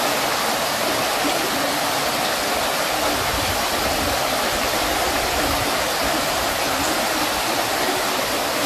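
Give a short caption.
Water falling and splashing steadily from a fountain, an even bright hiss with little low rumble.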